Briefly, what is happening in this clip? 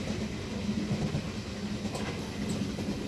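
Running noise in the gangway between two Tze-Chiang express passenger cars in motion: a steady low rumble with occasional sharp knocks.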